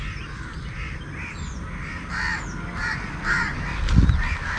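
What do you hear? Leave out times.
Crows cawing again and again, with higher, thinner falling bird notes among them and a low rumble beneath.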